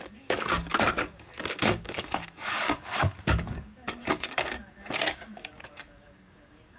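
A VHS tape and its case being handled: a run of sharp plastic clicks, knocks and rustles as the case is turned over and opened and the cassette is taken out. The clicks die away about five and a half seconds in.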